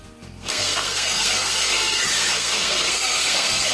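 Cordless drill with a twist bit boring through the car body's steel sheet metal. The motor whirs and the bit cuts, getting louder and denser about a second in.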